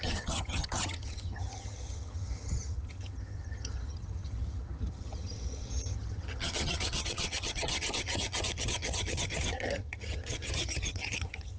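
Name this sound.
hand saw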